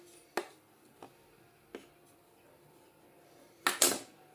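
A few sharp plastic clicks and taps from handling an earbud charging case, with a louder double knock near the end as the case is snapped shut and set down on the table.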